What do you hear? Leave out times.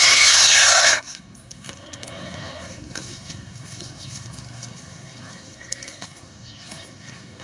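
Handheld electric drill driving a homemade twisted-bar auger into soil, run in three bursts.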